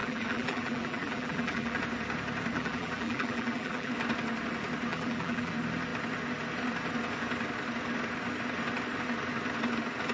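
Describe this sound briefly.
Boring machine motor running steadily while its boring bar cuts metal inside a motorcycle cylinder bore, a continuous mechanical hum.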